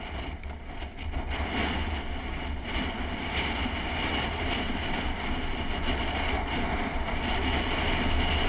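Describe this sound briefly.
Wind buffeting the microphone of a camera on a pedal bicycle as it speeds up, a low rumbling rush that grows steadily louder as the bike gathers speed.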